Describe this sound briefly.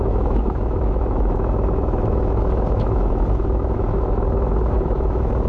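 Yamaha WR250 dirt bike's single-cylinder four-stroke engine running steadily under a heavy low rumble, with a constant engine note and no breaks.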